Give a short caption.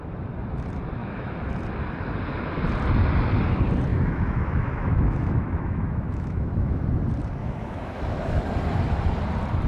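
Boeing B-52 Stratofortress's eight jet engines at takeoff power through the takeoff roll and lift-off.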